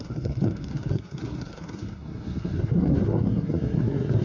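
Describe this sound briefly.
Kawasaki KX 250 dirt bike engine revving hard as it climbs loose sand, its pitch rising and falling with the throttle.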